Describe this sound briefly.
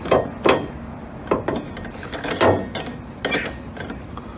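Irregular metallic clicks and clinks of a wiper arm puller being fitted and worked on a windshield wiper arm's pivot, as the steel arm is freed from its spindle.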